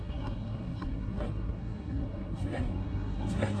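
Steady low outdoor background rumble with faint voices in it; a voice starts speaking near the end.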